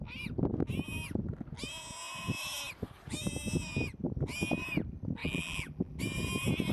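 A baby warthog squealing over and over in distress while caught by young lions: about seven shrill, drawn-out squeals, the longest about a second, over a constant low rumbling noise.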